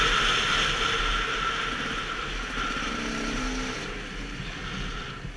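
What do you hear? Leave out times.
Two-stroke KTM 125 enduro motorcycle running at riding speed, its engine note stepping in pitch a few times, under heavy wind noise on the helmet microphone.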